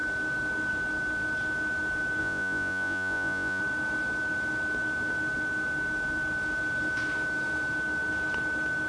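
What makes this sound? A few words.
whine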